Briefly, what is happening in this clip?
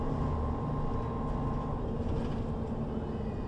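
MAN NL 263 city bus's diesel engine and drivetrain running in service.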